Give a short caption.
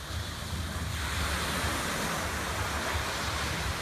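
Small waves breaking on a sandy shore.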